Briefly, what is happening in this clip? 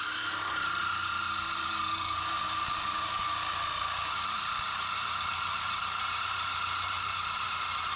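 Cordless DeWalt reciprocating saw cutting through a steel bracket under the truck, its motor whine and the blade rasping through the metal running steadily.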